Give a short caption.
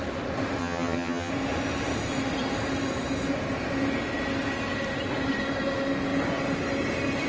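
Freight train of autorack cars rolling past a grade crossing: a continuous loud rumble and clatter of steel wheels on the rails, with a steady tone held over it.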